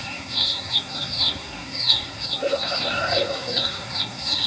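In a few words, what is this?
rooster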